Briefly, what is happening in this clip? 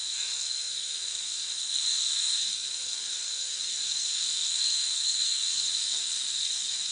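Milling machine in horizontal setup cutting a cast-iron part: a steady, high-pitched squeal with hiss.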